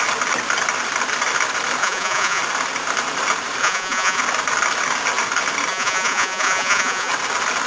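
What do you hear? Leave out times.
Icy rain falling.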